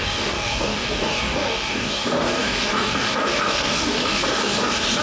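Walk-behind floor grinder running on a concrete floor, a steady hissing whir of its spinning disc head sanding the surface for coating. It grows louder and rougher about two seconds in.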